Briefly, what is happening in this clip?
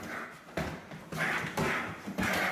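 Rapid flurry of strikes landing on a freestanding BOB torso training dummy.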